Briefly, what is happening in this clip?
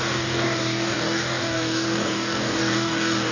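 Engines of four-wheelers and mud-bogging pickup trucks revving hard while driving through deep mud and water.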